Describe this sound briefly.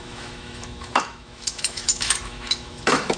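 Steel transmission parts clinking and tapping as the gear puller and the just-loosened reverse gear are worked off the shaft of a Yanmar KM2-A gearbox.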